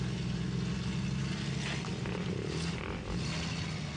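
Jeep Cherokee engine running steadily as it crawls up a rock slope, with a couple of brief sharper noises about two and three seconds in.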